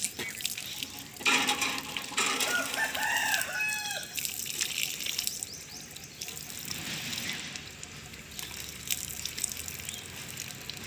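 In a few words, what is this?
hand pump water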